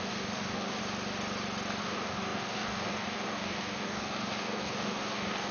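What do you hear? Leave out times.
A car's engine idling, heard from inside the cabin: a steady low hum with an even hiss over it.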